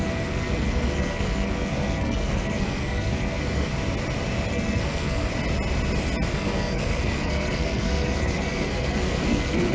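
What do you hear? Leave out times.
Steady mechanical drone: a low rumble under a few constant humming tones, unchanging throughout, the kind of noise from jet engines and ventilation machinery at an airport.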